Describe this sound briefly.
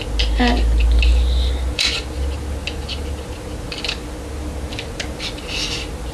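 Small clicks, taps and light rustling as a camera and its packaging are handled by hand.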